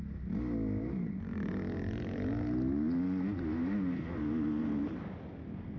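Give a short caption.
Dirt bike engine running hard, its revs climbing and dropping over and over.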